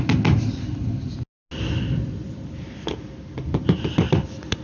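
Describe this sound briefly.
Phone cases being handled and set down on a spiral notebook.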